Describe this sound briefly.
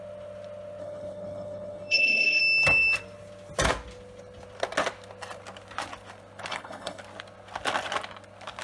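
HTS-225 manual tray sealer humming steadily, its cooling fan running.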